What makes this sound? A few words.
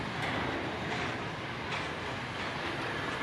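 freight train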